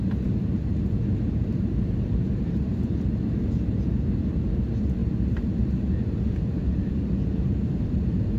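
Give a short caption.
Steady low rumble of jet engines and airflow heard inside the cabin of an Airbus A320-family airliner on final approach, with a thin steady hum above it and a few faint rattles.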